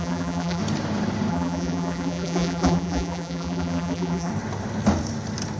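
Fly ash brick plant machinery running, with the belt conveyor carrying the fly ash mix: a steady mechanical hum and rumble, with a few brief louder sounds about two and a half seconds in and again about four and a half seconds in.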